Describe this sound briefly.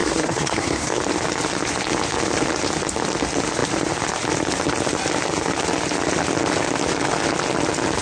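Steady rain falling, a continuous hiss with a dense patter of individual drops.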